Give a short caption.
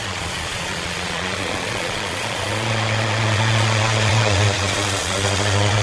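Pressure washer running steadily, its engine humming under the hiss of the spray from the wand blasting grime off a painted concrete wall.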